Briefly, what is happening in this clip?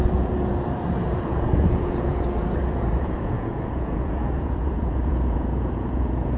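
NASCAR stock car V8 engines running around the circuit.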